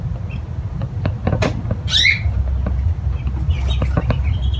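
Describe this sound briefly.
Young house finch chirping: short, high single calls at irregular intervals, about a dozen in all.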